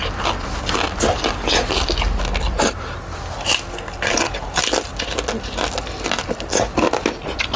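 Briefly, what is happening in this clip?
Crunching bites into crispy deep-fried pork belly (lechon kawali), with chewing: many sharp, irregular crackly crunches.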